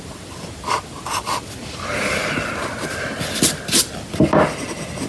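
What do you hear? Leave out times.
Graphite pencil scratching faintly across sketchbook paper in short drawing strokes.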